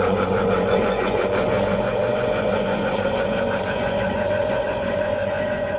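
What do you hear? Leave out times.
Electroacoustic drone.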